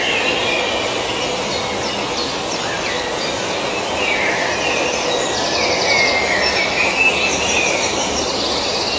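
Forest ambience: several birds calling and singing over a steady background hiss, with short rapid high trills a little past the middle.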